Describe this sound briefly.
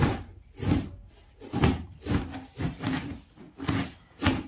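Momo dough being kneaded by hand on a surface.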